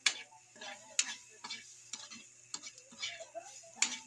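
Metal spatula scraping and knocking against a steel wok while stir-frying strips of carrot and vegetables, a stroke every half second to a second, over a light sizzle.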